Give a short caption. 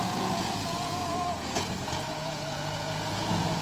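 Farm tractor's diesel engine running steadily under load as it pulls a disc plough through dry soil.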